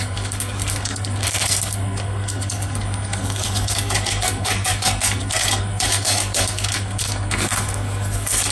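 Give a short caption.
Plastic instant-noodle packet crinkling and tearing as it is opened and handled, in dense crackly runs.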